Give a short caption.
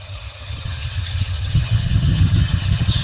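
Oil and halved cherry tomatoes sizzling in a pan over a wood fire in a small camp stove.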